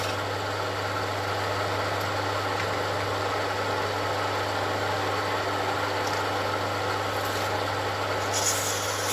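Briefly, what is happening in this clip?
A homemade wood lathe runs steadily with a low hum from its 0.27 kW single-phase electric motor. A hand-held steel tool scrapes and cuts the spinning wooden workpiece, throwing off shavings.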